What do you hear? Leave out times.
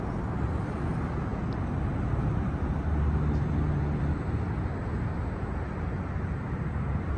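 Steady downtown street traffic noise, a continuous low rumble of passing vehicles.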